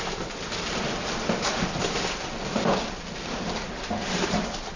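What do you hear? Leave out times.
Rustling and scraping of cardboard and plastic wrapping as a large boxed floor-standing speaker is worked out of its carton.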